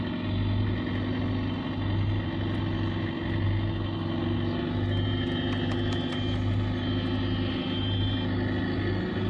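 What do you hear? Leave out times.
Amutec coin-operated tractor kiddie ride running.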